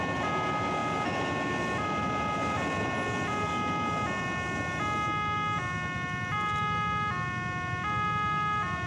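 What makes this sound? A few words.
level-crossing alarm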